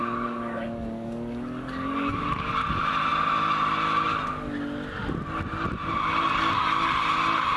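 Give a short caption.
Car drifting, heard from inside the cabin: tyres squeal in four long stretches with short breaks between them, over the engine revving up and down.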